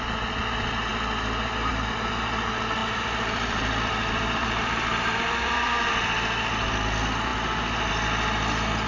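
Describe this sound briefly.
Small Shantui crawler bulldozer's diesel engine running steadily under load as it pushes soil, with low rumble from its tracks.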